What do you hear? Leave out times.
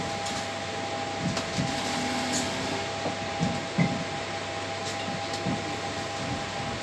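Cabin of a PESA EN81 electric multiple unit on the move: a steady two-note electrical whine over the rumble of wheels on rail. Short irregular knocks come from the wheels running over the track.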